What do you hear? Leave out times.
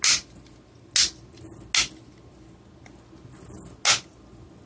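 Plastic snap-fit clips of a power bank's case clicking into place as the two halves are pressed together: four sharp clicks.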